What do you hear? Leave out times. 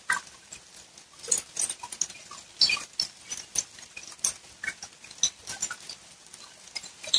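Rain falling on wet ground and puddles, heard as faint, irregular ticks of separate drops rather than a steady hiss.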